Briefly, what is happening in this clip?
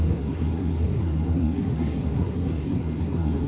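A steady low hum from a machine or appliance in the room, with a few faint brief clicks.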